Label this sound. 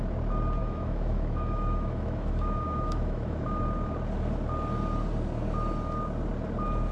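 skid steer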